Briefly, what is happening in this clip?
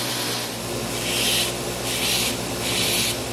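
Belt grinder running with a steady hum while wooden knife handle scales are pressed against the moving belt, giving a rasping sanding hiss that swells and fades with each pass.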